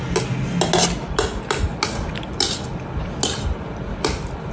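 A metal spoon clinking against tableware while eating, about ten sharp irregular clinks.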